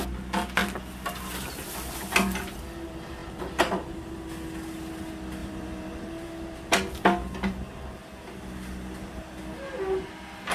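Small agricultural excavator's diesel engine running steadily, with sharp metallic clanks and knocks every second or few as the machine works.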